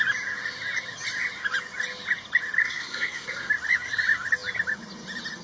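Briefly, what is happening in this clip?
Many bee-eaters calling together at a nesting colony: short, rolling chirps, densely overlapping and repeated throughout.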